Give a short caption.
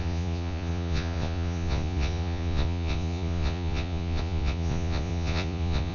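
Volkswagen Passat B5 engine idling, heard from inside the cabin as a steady low hum, with scattered sharp clicks from the indicator stalk and switches being worked while the turn signals are tested for a fault.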